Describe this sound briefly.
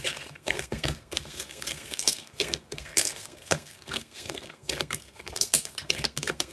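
Hands squeezing and pressing slime: dense, irregular crackling and crinkling clicks.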